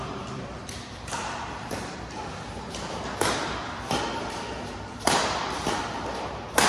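Badminton rally: rackets striking the shuttlecock in sharp, separate hits about every half second to second and a half, the two loudest near the end, each followed by a short echo in the hall.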